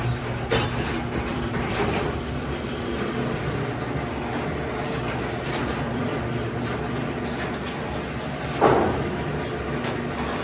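Electric garage door opener raising a sectional garage door, with the rollers rumbling in the tracks. It starts abruptly and carries a thin, high steady whine over the rumble. There is a louder clunk about eight and a half seconds in, and the noise drops off as the door reaches the top.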